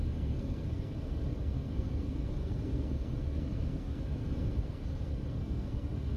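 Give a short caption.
Steady low rumble of road and engine noise inside a Mercedes-Benz car cruising at highway speed.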